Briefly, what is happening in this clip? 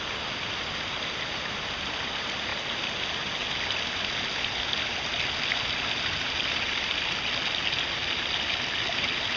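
Hot-spring water pouring vigorously into a rock-lined open-air bath.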